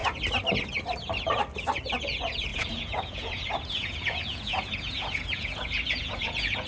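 A caged brood of hungry young chickens peeping nonstop in many overlapping, rapid, falling chirps, with a hen clucking now and then.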